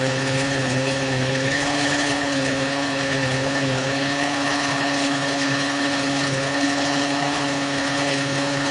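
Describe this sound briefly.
A G272 clone chainsaw's two-stroke engine held at high revs, cutting through a green hardwood log with a 36-inch bar and full-chisel chain.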